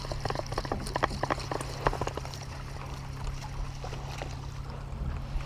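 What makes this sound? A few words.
water splashing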